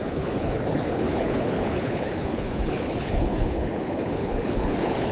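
Steady noise of surf washing onto the beach, mixed with low wind rumble on the microphone.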